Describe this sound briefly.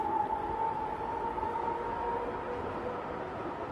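Electric street tram passing close by, its drive giving a steady whine over the noise of the wheels on the rails.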